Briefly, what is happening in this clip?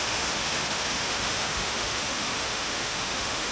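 Steady rush of Machine Falls, a waterfall running heavy with storm water.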